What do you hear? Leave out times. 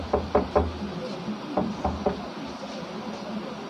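Plastic clicks and knocks with low thuds as a ring light and its phone-holder bracket are handled and fitted onto a tripod stand, coming in three short runs of clicking.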